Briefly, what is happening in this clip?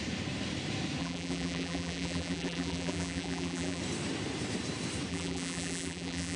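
BNSF diesel-hauled freight train passing close by.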